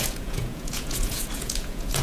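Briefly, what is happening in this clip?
Kitchen knife chopping fresh parsley on a wooden cutting board.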